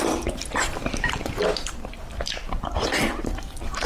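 Close-miked eating of braised pork knuckle: biting into and chewing the soft skin and meat in irregular mouth sounds several times a second.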